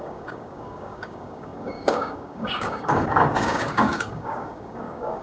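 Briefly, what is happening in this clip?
Metro ticket turnstile working: a series of clicks as the paper ticket is fed through the validator.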